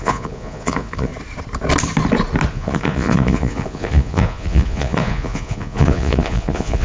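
Irregular plastic clicks and knocks, about a dozen, as a window switch and interior door handle trim are pushed and worked into a BMW F10 rear door panel to make them seat.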